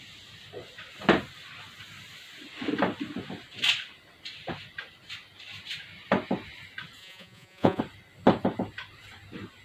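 Irregular sharp knocks and short scrapes of a board duster and a marker against a whiteboard hanging on a wall.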